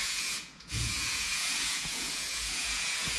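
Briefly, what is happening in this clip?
Aerosol spray can hissing: two short squirts.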